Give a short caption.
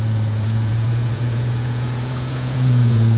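Jeep Gladiator pickup's engine running at low speed as the truck creeps over a gravel river bar.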